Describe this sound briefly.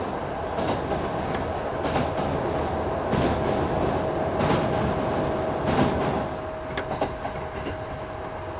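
Kintetsu 1000 series electric commuter train running between stations, heard on board.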